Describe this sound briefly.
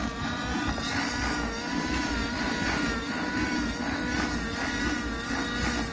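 Gaui NX7 radio-controlled helicopter's nitro engine and rotor.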